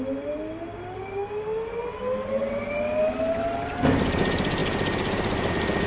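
CityAirbus eVTOL demonstrator's electric motors and ducted propellers spinning up with a rising whine. About two-thirds of the way in, the sound jumps suddenly to a loud, steady rush of propeller noise with a high tone over it, as the rotors reach high thrust.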